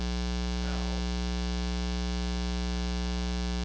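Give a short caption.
Steady 60 Hz mains hum with a dense stack of buzzing overtones, unchanging throughout: ground-loop noise induced into the recording by powering the camera from its AC adapter while recording.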